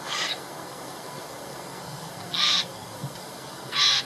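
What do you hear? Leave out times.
Steller's jay giving four short, harsh, raspy calls, the last two in quick succession.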